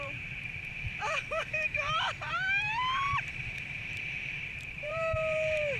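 Excited, high-pitched cries and whoops from a tandem paraglider passenger at takeoff: a run of rising cries in the middle and one long held cry near the end, over wind rumbling on the microphone.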